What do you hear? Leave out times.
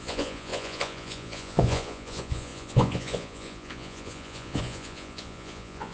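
Cats playing in and against a cardboard box: irregular light taps, scuffs and soft thumps on the cardboard, in uneven clusters with short pauses.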